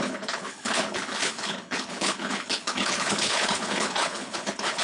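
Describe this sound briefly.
English bulldog pawing and biting at a plastic sack of dry dog food.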